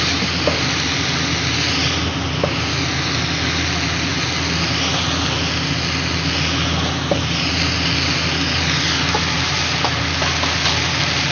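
Rice and vegetables sizzling in a hot pan while being stirred and tossed with a spatula, in sweeping swishes with light taps and scrapes of the spatula against the pan, over a steady low hum.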